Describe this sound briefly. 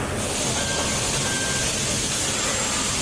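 Car-body assembly line with ABB industrial robots running: steady machinery hum and hiss.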